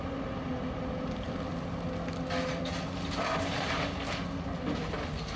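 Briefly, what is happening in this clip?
Hyundai crawler excavator's diesel engine running steadily while its bucket digs and loads rock and soil, with bursts of rock clattering and scraping.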